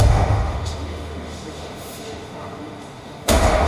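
Two darts thudding into a bristle dartboard about three seconds apart, each a sharp hit that fades quickly in the hall.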